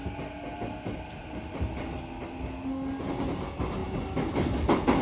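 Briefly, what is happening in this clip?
Inside an E233-7000 series electric train car under way: the traction motor and inverter hum as steady tones that rise slightly, over the rumble of the wheels on the rails.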